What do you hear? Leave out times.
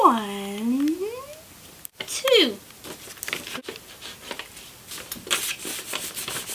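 Sheets of paper rustling and crinkling as they are handled and smoothed flat by hand on a cardboard box.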